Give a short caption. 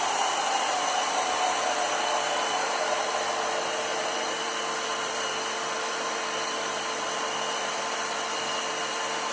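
High-speed wheel spindle of a 1990 NOVA CNC grinder running with a steady whine over a hiss, turning a small grinding wheel.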